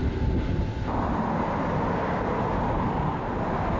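Wind rushing over the microphone of a camera on a moving bicycle, mixed with tyre and road noise. About a second in the sound changes abruptly, the low rumble dropping away and a steadier hiss taking over.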